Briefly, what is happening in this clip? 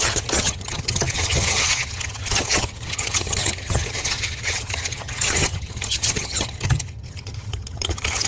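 Wrappers of 2015 Topps Valor Football trading-card packs crinkling and tearing as the packs are opened, an irregular run of crackles.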